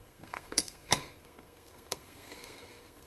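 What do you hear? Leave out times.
Steel chisel scraping and clicking against the metal plug of a disc detainer padlock as it is levered to force the plug out against its spring retaining clip.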